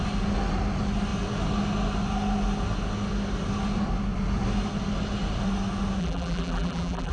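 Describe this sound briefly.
ATV engine running while riding.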